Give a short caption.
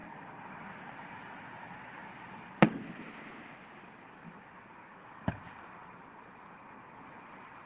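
A fireworks display.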